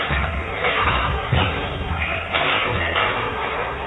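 Sports-hall background: indistinct voices with occasional soft thuds over a steady low rumble.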